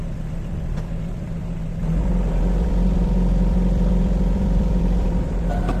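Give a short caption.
Yanmar compact diesel tractor running steadily under load while its rear rotary tiller churns the soil.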